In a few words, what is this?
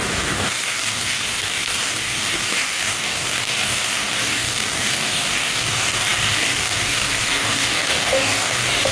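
frying food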